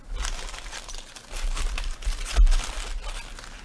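Plastic wrappers of trading-card packs crinkling and rustling as they are handled, with a louder knock about two seconds in.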